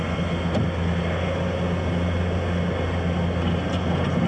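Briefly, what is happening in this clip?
2015 Bobcat S650 skid steer loader's diesel engine running steadily as the loader works its bucket and drives.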